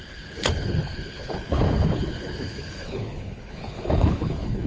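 Low rumbling gusts and thumps, wind buffeting the microphone and water knocking against the inflatable boat's hull, with a sharp click just under a second in. A faint steady whine sounds under it for the first three seconds.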